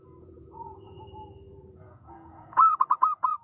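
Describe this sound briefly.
Zebra dove (perkutut) singing.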